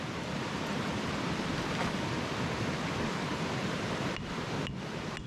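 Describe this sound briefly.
Rock hammer striking stone: a few single blows.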